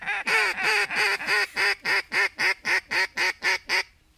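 Duck call blown in a fast run of loud quacks, about four to five a second, each note dropping in pitch, stopping about four seconds in.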